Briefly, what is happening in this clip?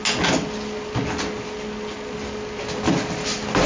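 Props being picked up and set down on a table: a scattered series of knocks, clicks and light rattles, about ten in all, over a steady low hum.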